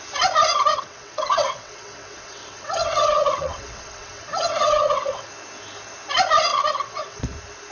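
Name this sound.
turkey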